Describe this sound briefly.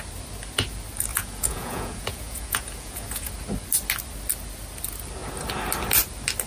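Lock pick working a Master Lock padlock's pins against a tension wrench: irregular, sharp metallic clicks and small scrapes, with soft rustling of the hands on the lock.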